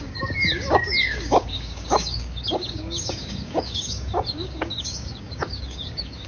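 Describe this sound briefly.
Small birds chirping and twittering in quick high notes, with scattered sharp knocks.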